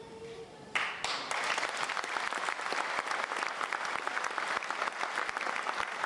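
A held sung note fades away, then about a second in a large crowd suddenly breaks into applause: many hands clapping, dense and steady.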